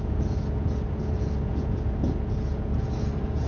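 Marker scratching on a green board as Chinese characters are written, a series of short strokes about two a second, over a steady low room hum.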